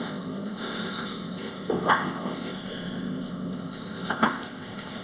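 Plastic wrapping rustling as a wrapped stainless steel pot is handled in its cardboard box, with two short knocks, one about two seconds in and a louder one about four and a half seconds in, over a steady low hum.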